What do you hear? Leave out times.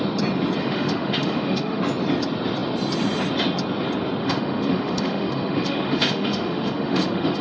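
Freight train covered hopper cars rolling past: a steady rumble of wheels on rail.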